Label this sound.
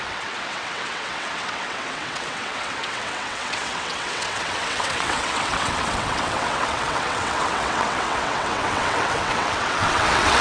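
rain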